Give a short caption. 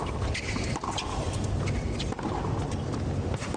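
Tennis rally on a hard court: racket-on-ball strikes and sharp footwork sounds at irregular intervals, over a steady bed of crowd and stadium noise.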